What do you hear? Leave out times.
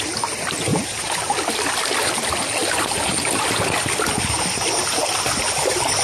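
Small waves lapping at the shore.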